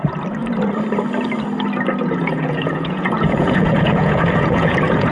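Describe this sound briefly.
Scuba regulator breathing heard underwater: exhaled bubbles rushing and gurgling.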